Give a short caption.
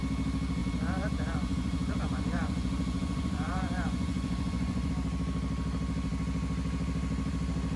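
Kawasaki Z300 parallel-twin engine idling steadily while its electric radiator cooling fan, a used Yamaha R1 fan, runs with a steady whine on top. The engine has warmed up enough for the fan to switch on.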